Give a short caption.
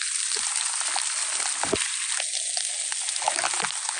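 Scattered clicks and scrapes of small stones and gravel as a hand trowel digs in stony soil and loose stones are handled.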